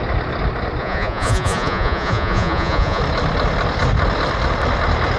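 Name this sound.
truck engine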